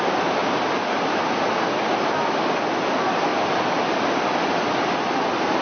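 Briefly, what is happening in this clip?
Niagara River whitewater rapids rushing past close by: a loud, steady wash of churning water.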